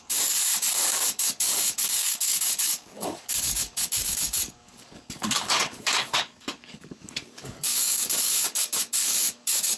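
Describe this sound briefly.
Compressed-air paint spray gun hissing in long bursts as its trigger is pulled and released, spraying paint.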